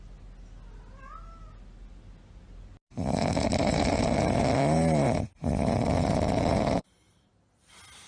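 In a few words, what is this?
cat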